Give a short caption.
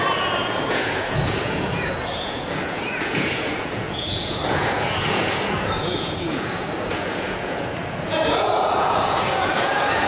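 Squash rally.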